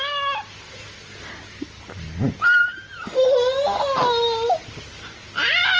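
Young child squealing and laughing in play: several high-pitched calls with short pauses between them.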